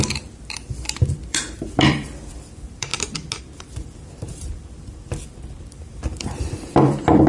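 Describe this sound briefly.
Irregular clicks, clinks and short rattles of small metal parts being handled: a cutter blade, washers and a screw fitted together and tightened with pliers and a screwdriver.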